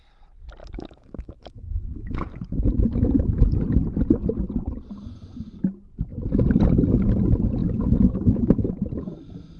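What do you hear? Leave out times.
A scuba diver breathing underwater through a regulator, heard close up.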